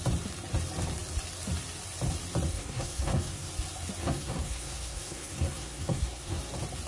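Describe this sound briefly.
Sliced shallots, garlic, chillies and lemongrass sizzling in hot oil in a nonstick wok while a spatula stirs them, scraping and knocking against the pan over and over: aromatics being sautéed until fragrant.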